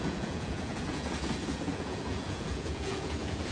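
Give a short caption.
Freight cars of a CN freight train rolling past at close range: a steady rumble of steel wheels on rail with a running clickety-clack, swelling and easing slightly as different cars go by.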